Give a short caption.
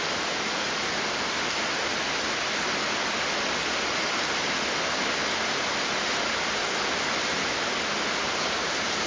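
Torrential typhoon rain falling hard and steadily, an unbroken hiss with no letup.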